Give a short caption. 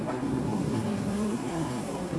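Road traffic noise from scooters, motorcycles and cars moving together in dense traffic, heard from among them, over a steady engine hum. It grows slowly louder.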